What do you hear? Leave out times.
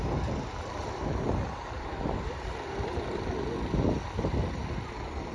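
Wind buffeting the microphone of a body-worn camera on a moving bicycle: an uneven rumble with repeated gusts.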